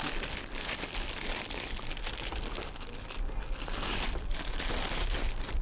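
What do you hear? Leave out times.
Clear plastic bag and brown packing paper crinkling and rustling as a slip-on exhaust silencer is handled and pulled out of its wrapping.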